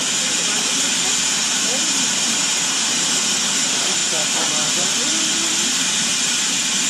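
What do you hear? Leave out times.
Steam hissing steadily from BR Standard Class 4MT 2-6-0 steam locomotive 76079 standing at rest, a high, even hiss with faint voices underneath.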